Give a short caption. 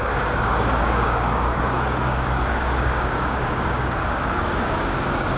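Street traffic on a busy city road: cars and buses driving past, a steady mix of engine rumble and tyre noise.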